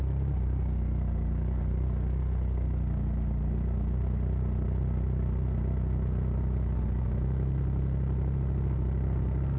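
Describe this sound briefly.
CF Moto side-by-side engine running under way.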